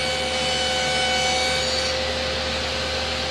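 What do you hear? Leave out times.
Table saw running at full speed and cutting through plywood stood on edge against the fence: the first, vertical pass of a rabbet.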